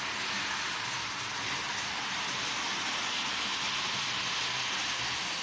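H0-scale model train, a Piko BR218 diesel locomotive pulling its wagons, running steadily on the layout's track, a constant whirr of motor and wheels on rail.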